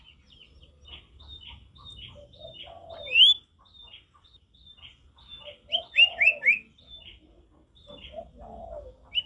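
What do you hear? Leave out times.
Common iora (sirtu) singing.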